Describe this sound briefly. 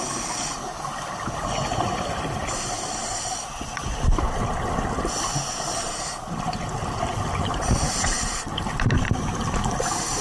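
Scuba breathing underwater through a demand regulator.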